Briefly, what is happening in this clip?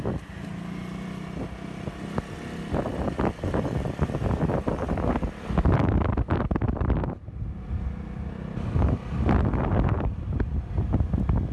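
Wind buffeting the microphone of a phone carried on a moving motorcycle, a loud gusty rumble over the motorcycle's engine running at cruising speed.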